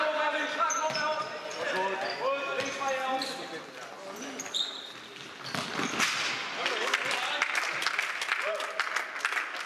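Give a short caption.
Futsal play in a large sports hall: players' voices calling out, with short high squeaks of shoes on the wooden floor.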